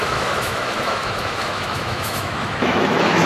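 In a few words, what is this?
roller coaster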